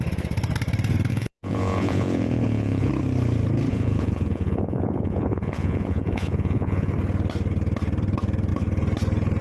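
Motorcycle engine running while riding along a road, its pitch shifting a couple of seconds in, with occasional clatter. The sound cuts out for an instant about one and a half seconds in.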